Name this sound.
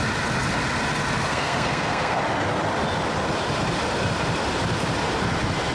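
freight train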